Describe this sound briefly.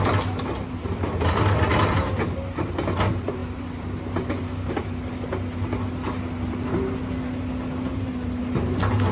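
SANY 21.9-ton hydraulic crawler excavator running under load, with a low diesel rumble and a steady hydraulic whine that drops out now and then as the boom and bucket lever one track off the ground and set it back down. Irregular metallic clanks and knocks come from the tracks and linkage.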